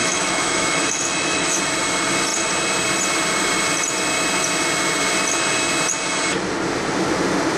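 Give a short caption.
Fryer ET-21 CNC lathe drilling a part held in its spindle: a steady, loud machining noise of the running spindle and the drill cutting.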